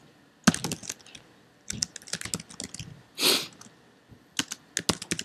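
Computer keyboard keys being typed in quick irregular spurts of soft clicks, pausing briefly a little past halfway. A short soft rush of noise comes just past the middle.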